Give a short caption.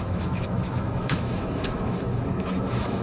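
A few sharp plastic clicks and small rattles as an oxygen sensor's wiring plug is worked loose by hand.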